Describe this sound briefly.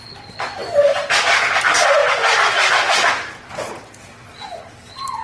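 A dog licking and chewing mashed pumpkin off a plate: wet smacking and lapping, in two long spells with a short pause between.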